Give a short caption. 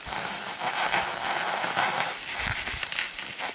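Cross-country skis and a pulk sled sliding over snow.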